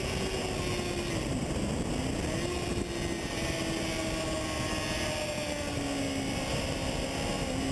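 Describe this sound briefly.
Sport motorcycle engine running hard at high revs under heavy wind rush.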